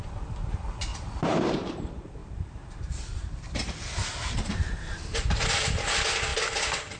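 Steady low rumble of wind on the microphone, broken by one loud bang about a second in. A gusty rush of noise follows near the end, and the sound cuts off suddenly.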